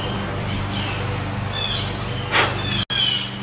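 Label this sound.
insects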